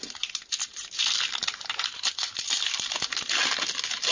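Lorcana booster-pack foil wrappers crinkling as packs are handled and torn open, with a run of short rustles and louder bursts about a second in and around three and a half seconds.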